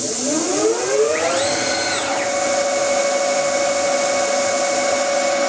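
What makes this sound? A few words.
lathe spindle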